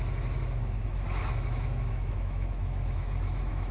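Semi truck's diesel engine idling steadily, heard from inside the cab while the air system builds pressure after a governor valve replacement. A brief hiss comes about one and a half seconds in.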